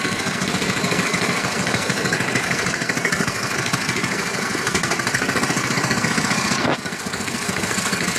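LeRoi two-cylinder stationary engine running steadily with a quick, even run of firing strokes. About six and a half seconds in there is a single sharp, louder crack, after which it runs a little quieter.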